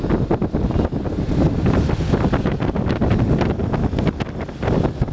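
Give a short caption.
Wind buffeting the microphone at the open window of a moving vehicle, over the vehicle's engine and road noise.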